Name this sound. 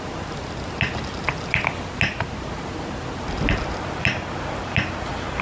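computer keyboard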